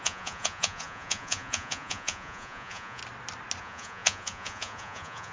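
Twigs and sticks handled close to the microphone, making irregular sharp clicks and taps, many in the first half and fewer later, with one louder snap about four seconds in, over a steady hiss.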